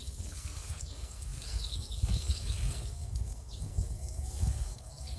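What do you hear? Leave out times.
Water sprinkling from a watering can onto the leaves and soil of a cucumber and tomato bed, over a low rumble.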